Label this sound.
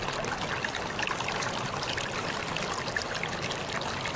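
stream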